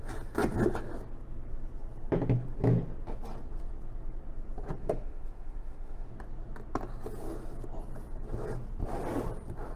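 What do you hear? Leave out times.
A folding knife slitting the tape and scraping along the seams of a cardboard box, with irregular scraping and rubbing and a few sharp knocks as the box is handled and opened.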